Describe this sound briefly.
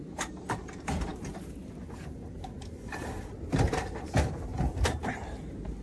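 Aluminium load-securing bar being handled and fitted into a trailer's side rails: a string of metallic clicks and knocks.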